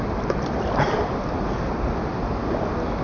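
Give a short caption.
Steady rushing noise of wind on the microphone and moving river water.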